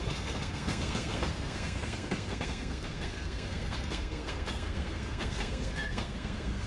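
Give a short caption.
Loaded freight wagons rolling past close by: a steady heavy rumble with wheels clattering over the rail joints.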